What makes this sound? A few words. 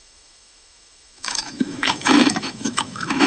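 chewing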